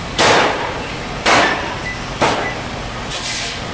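Large old stationary diesel engine turning over slowly during its start: three loud puffs about a second apart and a weaker one near the end, over a steady low hum.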